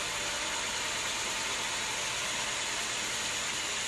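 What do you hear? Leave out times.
Band sawmill running.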